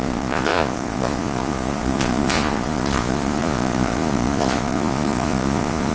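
Steady mechanical hum of a commercial kitchen, with a few light taps and knocks as samosas are folded and laid on a tray.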